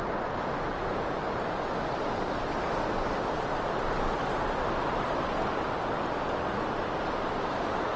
Boulevard Wattier, Merville-Franceville-Plage, France - Pandemic waves
Little waves on the beach, Merville-Franceville-Plage during Covid 19 pandemic, Zoom H6